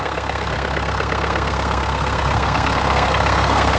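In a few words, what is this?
tractor engine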